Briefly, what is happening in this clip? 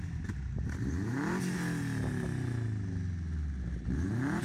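Subaru Impreza WRX's turbocharged 2.5-litre engine (about 300 hp) being free-revved at a standstill, heard through its exhaust.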